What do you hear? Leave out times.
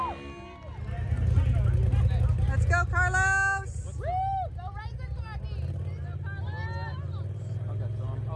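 Side-by-side engines running hard.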